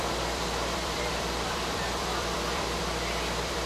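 Steady rushing noise with a low, even hum under it, unchanging throughout: the cooling fans of an open test bench running.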